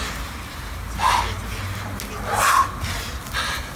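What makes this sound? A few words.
breathing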